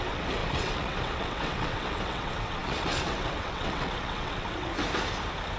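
Train rolling along the track with a steady rumble. Its wheels clack over rail joints a few times, in quick pairs about 3 and 5 seconds in.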